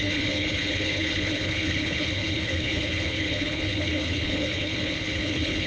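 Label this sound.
wind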